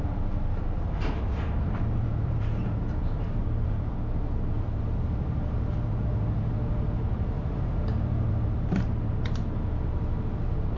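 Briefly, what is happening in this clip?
Steady low drone of the tugboat's diesel engines heard inside the galley, with scattered clicks and knocks of a cup, a fridge door and containers being handled.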